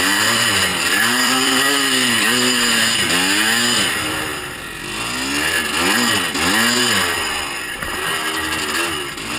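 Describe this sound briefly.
1982 Husqvarna WR 430's two-stroke single-cylinder engine being ridden off-road, revving up and down with the throttle.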